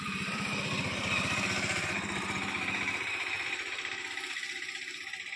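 A small-engined motor vehicle passing close by on the road: its engine grows loud right at the start, is loudest about a second or two in, then fades away as it moves off.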